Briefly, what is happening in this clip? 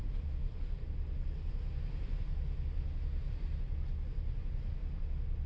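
Deep, steady rumble of a ship under way, mixed with wind noise on the microphone.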